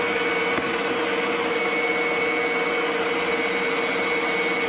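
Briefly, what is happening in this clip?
Grouhy electric stand mixer running steadily, its spiral dough hook kneading a stiff yeast-free dough of brown flour and wheat germ. A constant motor hum with a thin high whine above it.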